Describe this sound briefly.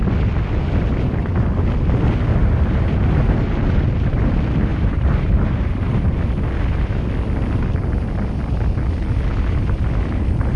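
Road noise from a moving car heard on a GoPro: a steady, heavy low rumble of wind buffeting the microphone and tyres on asphalt.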